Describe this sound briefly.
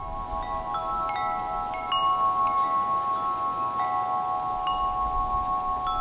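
Wind chimes ringing: overlapping held metallic tones with short higher strikes at irregular moments.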